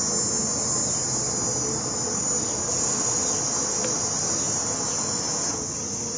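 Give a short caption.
Cicadas singing: a steady, high-pitched shrill drone that swells and eases in slow waves.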